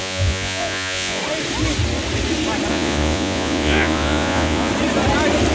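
Steady low rumbling noise as a large balloon's plastic envelope fills and moves, with a brief shout about three and a half seconds in.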